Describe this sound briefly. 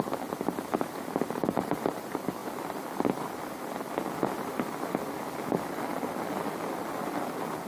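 Steady rain hiss.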